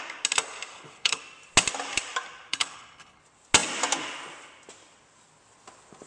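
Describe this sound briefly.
Hammer striking a large screwdriver wedged at the inner CV joint to knock the drive axle out of the transaxle against its retaining C-clip.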